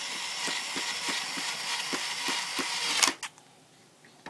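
Toy power drill's small electric motor whirring as it drives a plastic bolt into a pegboard, with a regular clicking about three times a second. It stops suddenly with a click about three seconds in.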